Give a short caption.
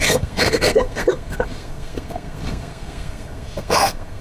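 A young woman crying, sobbing in short gasping breaths with a few brief whimpering cries.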